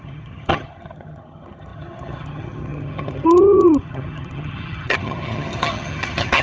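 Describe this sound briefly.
Skateboards rolling on concrete, with repeated sharp clacks of the boards popping and landing as tricks are tried. The clacks come at irregular intervals throughout.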